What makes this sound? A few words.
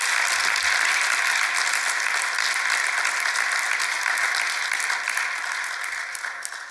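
applause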